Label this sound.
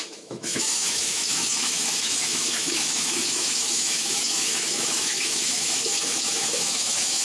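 water tap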